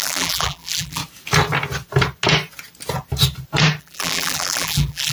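A deck of cards being shuffled by hand: a run of short, irregular rustles and clicks as the cards slide and snap against each other.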